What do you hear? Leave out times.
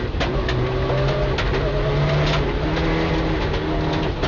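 Mitsubishi Lancer Evolution IX rally car's turbocharged four-cylinder engine, heard from inside the cabin, running hard and revving up and dropping back repeatedly through the gears. Frequent sharp knocks come from gravel hitting the car.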